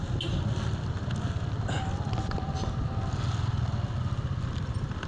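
Motorcycle engine running in traffic, a steady low rumble, with a couple of brief sharp clicks.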